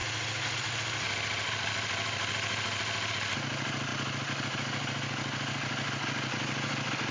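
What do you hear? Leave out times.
KTM Duke 790's parallel-twin engine idling steadily, warming up to circulate freshly refilled coolant.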